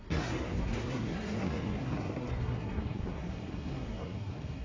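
Huge ammonium nitrate explosion: a sudden loud blast about a third of a second in, then a steady rumbling, rushing noise that stays loud.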